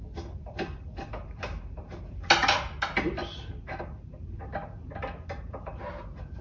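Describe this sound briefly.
Screw being driven by hand with a screwdriver, fastening a wooden cross bar to a metal tube.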